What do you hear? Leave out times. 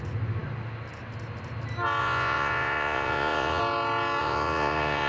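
Diesel locomotive air horn sounding three long, steady chord blasts over the low rumble of a passing train.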